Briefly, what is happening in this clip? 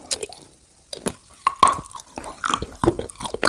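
Close-miked eating of cream-covered biscuits: irregular crunchy bites and chewing, in quick clusters of sharp crunches with short gaps between them.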